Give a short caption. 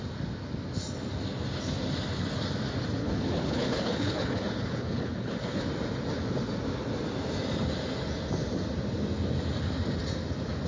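Freight train container well cars rolling past: a steady rumble of steel wheels on rail, with scattered sharp clicks and clanks from the wheels and couplings.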